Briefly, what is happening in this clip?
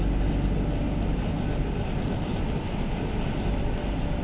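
LiAZ bus engine running with a steady low drone.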